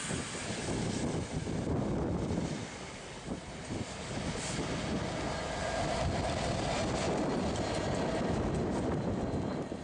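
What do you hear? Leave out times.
Locomotive-hauled passenger train with a Class 67 diesel passing close by, its coaches rumbling and clattering over the rail joints as it runs into the loop.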